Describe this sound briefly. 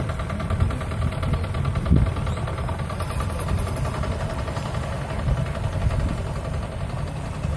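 Small wooden fishing boat's engine running with a steady, even beat, fading slightly as the boat moves off.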